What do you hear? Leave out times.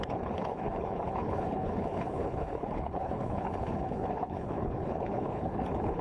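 A vehicle engine running steadily, holding a constant pitch, over wind noise on the microphone.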